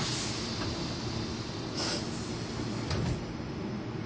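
Meitetsu 100 series commuter train standing at a subway station with a steady low rumble. A short hiss comes about half a second in and again about two seconds in, then a sharp thud about three seconds in as the doors close.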